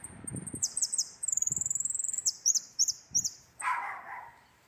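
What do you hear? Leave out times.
Caged saffron finch (jilguero) singing: high, thin chirps.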